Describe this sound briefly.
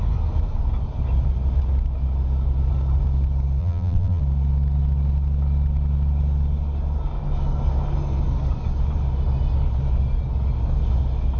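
A vehicle's engine heard from inside the cab while driving.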